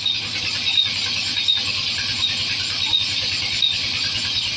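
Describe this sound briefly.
Large wheel-type vertical band saw running as logs are fed through it, its blade making a steady high-pitched squeal.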